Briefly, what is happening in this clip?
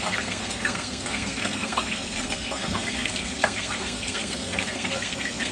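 Steady hiss with faint crackling throughout, and a few light clicks of a knife and fork against a ceramic plate.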